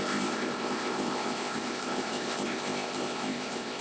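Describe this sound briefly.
Pullmax-type reciprocating sheet-metal machine running, its tool striking rapidly and steadily on aluminium sheet as the sheet is fed through, a dense, even clatter.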